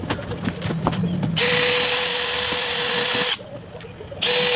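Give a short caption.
Cordless drill driving screws into a wooden deck board.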